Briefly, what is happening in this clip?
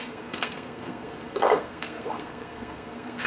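Small clicks and knocks of a screwdriver and plastic netbook chassis parts being worked.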